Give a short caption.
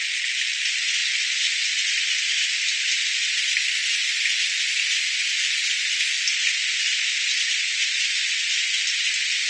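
Steady, even hiss with faint scattered ticks, unchanging throughout, with no birdsong.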